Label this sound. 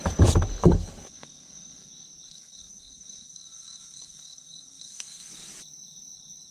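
cricket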